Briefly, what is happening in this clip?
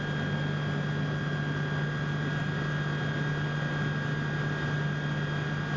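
BushCaddy R-80 ultralight floatplane's Rotax 912 flat-four engine and propeller running steadily in flight, heard from inside the cockpit: a low steady drone with a steady high tone above it.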